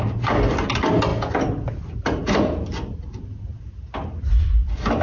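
The headlight and its mounting on a 1985 Chevrolet S-10 clunking and rattling as it is pushed and wiggled by hand, a string of irregular knocks. The headlight is being tested for how firmly it holds on newly added springs at the core support.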